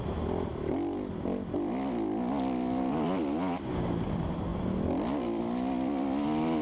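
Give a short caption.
Dirt bike engine ridden hard on a trail, its pitch rising and falling again and again as the rider accelerates, shifts and backs off.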